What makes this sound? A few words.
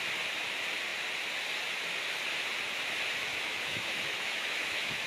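storm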